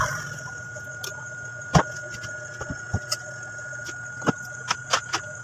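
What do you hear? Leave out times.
Scattered clicks and knocks of hands handling wiring, tools and equipment on a wooden workbench.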